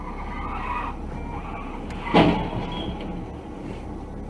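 Steady engine and road hum of a moving car, recorded inside the cabin by a dashcam, with one sharp thump about halfway through.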